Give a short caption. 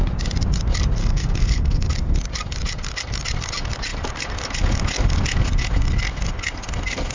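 Ratchet of a come-along clicking in quick runs as it is cranked to stretch a strand of high-tensile barbed wire against a corner post.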